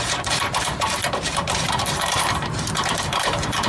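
Bolts and washers being hand-threaded into a steel engine-mount bracket under a car, making quick, irregular metallic clicks and ticks in short clusters.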